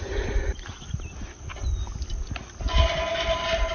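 A farm animal gives one long, steady call starting near the end, over the steady high chirring of insects.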